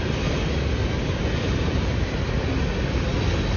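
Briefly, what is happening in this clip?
Empty open-top hopper cars of a freight train rolling past, their steel wheels running steadily on the rails with a continuous low rumble.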